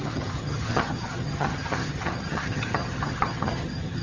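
A whiteboard being wiped with a cloth duster: faint rubbing with scattered light taps and clicks, about one or two a second.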